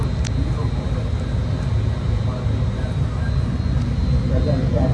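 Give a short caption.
Caltrain passenger car running on the rails, heard from inside the carriage as a steady low rumble.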